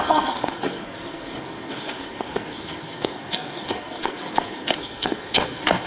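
The end of a man's shout right at the start, then footsteps on gravelly dirt coming toward the microphone, a few short crunching steps a second getting louder near the end.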